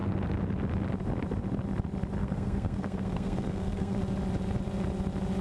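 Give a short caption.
Multirotor drone's motors and propellers humming steadily at a constant pitch, heard through the camera on board, with wind noise on the microphone.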